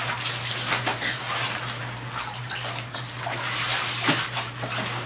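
Brined napa cabbage halves being rinsed by hand in basins of water: water sloshing and splashing as the halves are swished, lifted and shaken, over a steady low hum.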